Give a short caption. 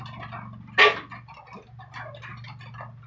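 Mouth and hand eating sounds: chewing and lip smacks with small irregular clicks as rice is picked up by hand from a plastic plate.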